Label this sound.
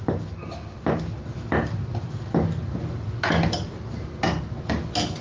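spoon and pot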